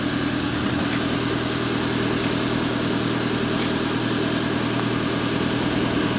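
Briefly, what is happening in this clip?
Toyota 2.4-litre four-cylinder turbo diesel running steadily, heard close up under the open bonnet.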